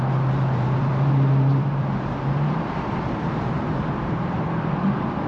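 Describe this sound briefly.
Dodge Challenger SRT Hellcat's supercharged 6.2-litre Hemi V8, heard from inside the cabin at highway speed as a steady drone over tyre and road noise. Its note rises under acceleration and steps down in pitch as the automatic shifts up.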